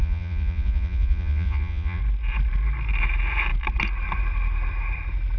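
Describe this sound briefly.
ATV engines idling with a steady low rumble.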